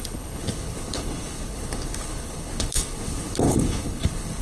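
Small plastic parts clicking and rattling as a VEX 2x6 plastic beam is pressed onto plastic connectors on the chassis, with one loud snap about three and a half seconds in as the beam seats.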